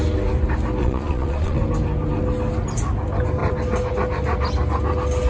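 Labrador retriever panting, with a steady low rumble underneath.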